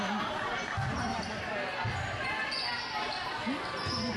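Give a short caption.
Volleyballs being hit and thudding on the court floor, repeated irregularly, mixed with players' shouts and calls, echoing in a large sports hall.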